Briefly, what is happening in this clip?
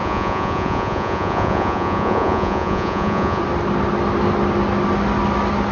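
Interior of a Tobu Tojo Line commuter train (set 11661F) running between stations: steady rolling noise with a motor hum whose pitch creeps slightly upward.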